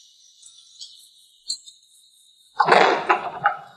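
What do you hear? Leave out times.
Short, broken bursts of a person's voice, several of them with pauses between, over a steady hiss.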